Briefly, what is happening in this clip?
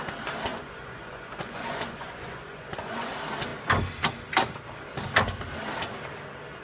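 Automatic side-seal film wrapping machine running, a steady mechanical drone with faint held whining tones. Over it come short bursts of hiss and repeated clusters of sharp clacks as the tubs pass through.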